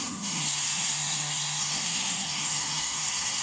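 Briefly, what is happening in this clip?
Small bench grinder's electric motor humming steadily while the edge of a forged steel adze is pressed against its spinning felt polishing wheel, adding a high hiss: the edge is being polished.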